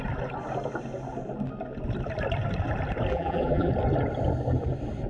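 Underwater bubbling and gurgling from a scuba diver's exhaled breath through the regulator, muffled as heard through the camera housing, with a faint hiss twice.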